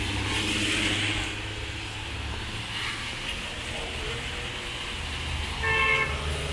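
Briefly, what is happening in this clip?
Traffic on a rain-soaked city street: car tyres running through water and engines passing, with rain falling.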